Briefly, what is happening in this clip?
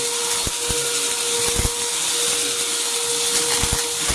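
Upright vacuum cleaner running steadily on carpet, its motor a constant whine, with scattered crunching and crackling as debris is sucked up the hose.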